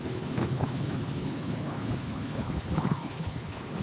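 Hands working potting soil in around bonsai roots in a plastic pot: soft rustling and scraping with a few light knocks, the clearest about three seconds in.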